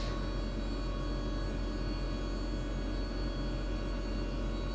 Soundscapes > Urban
A recording of the outside of a factory on a road.
recording, ambience